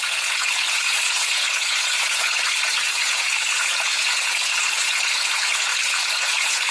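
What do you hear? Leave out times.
Water running steadily from a bath tap and falling into a bathtub, an even, unchanging splash of water.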